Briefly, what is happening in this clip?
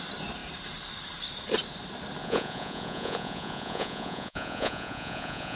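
Kitchen knife chopping fresh herbs on a steel tray: quick, irregular sharp taps of the blade on the metal. Under them runs a steady hiss from the portable gas-canister burner heating the pot.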